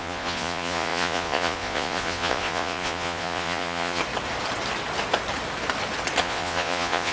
Soundscapes > Other
Rain under Roof ZoomF3 RodeNTG5 32bitFloat 250423 003 Tr2
Recording of Rain that drops on a plastic foil - very distinctive noise. Record under a glass roof. Zoom F3 Rode NTG5